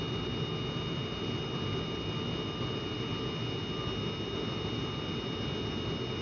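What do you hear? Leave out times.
ATR turboprop airliner's engines and propellers heard inside the passenger cabin: a steady low drone with a thin, steady high whine on top.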